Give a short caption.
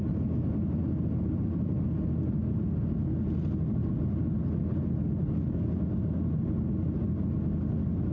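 Steady low roar of a Boeing 737-800 in flight, heard inside the cabin: CFM56 turbofan engines and rushing airflow.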